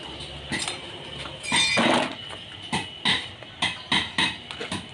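A series of sharp, irregular clinks and knocks, about one or two a second, with a longer rushing burst about two seconds in.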